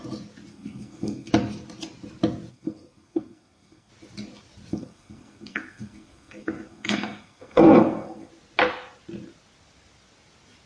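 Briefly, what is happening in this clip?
Scattered clicks and knocks of plastic and metal parts being handled as a Husqvarna 236 chainsaw's recoil starter is taken apart with a hex key. The starter pulley and recoil spring are being lifted out.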